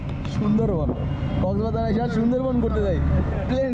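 Men's voices talking inside a moving three-wheeled auto-rickshaw, over the vehicle's steady road and motor noise.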